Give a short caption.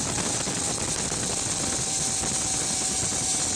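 Gas turbine engine of a Rover Jet 1 recreation running at speed, heard from the open cockpit: a steady jet-like rush with a whine that sinks slightly.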